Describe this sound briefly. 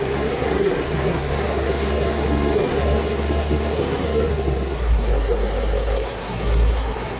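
Class 172 Turbostar diesel multiple unit pulling out of the platform under power: a steady low diesel rumble with a thin high whine as the carriages pass.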